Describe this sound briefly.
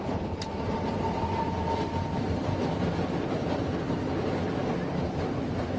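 Historic streetcar running along its rails, heard from inside the car: a steady rumble.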